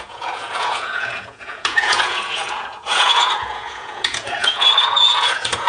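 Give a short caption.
Stationery (plastic highlighter pens, a plastic protractor and a small metal pencil sharpener) being slid and set down on a tabletop by hand: rasping scrapes with a few light knocks as the pieces are put in place.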